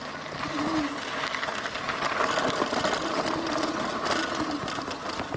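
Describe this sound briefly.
Lectric XP 3.0 e-bike clattering over a rough, rocky trail, its parts and carried gear rattling and banging with every bump, over a constant noise of the fat tyres on dirt and rock.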